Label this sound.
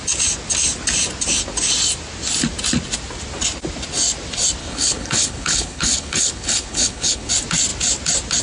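paintbrush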